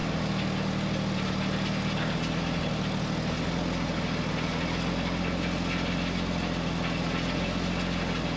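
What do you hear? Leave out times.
Dump truck's diesel engine running steadily, its pitch changing only a little.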